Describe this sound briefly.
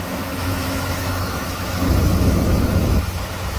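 Diesel engines of heavy earthmoving machinery running under load, with swells in power.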